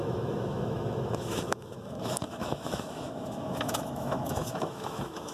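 Rubbing and knocking of a phone being handled and moved around inside a car, with irregular sharp knocks over a steady low rumble.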